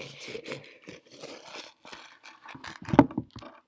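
Irregular rustling and scraping with scattered small clicks, and one sharp knock a little under three seconds in.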